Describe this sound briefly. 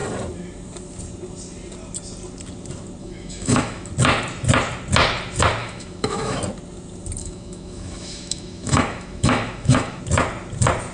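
Kitchen knife chopping through peeled pineapple, each stroke a sharp knock of the blade on the cutting surface.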